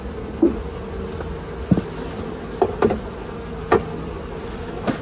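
Honeybees buzzing as a steady hum around an open hive, broken by about half a dozen sharp wooden knocks and clicks as the hive's boxes and frames are handled.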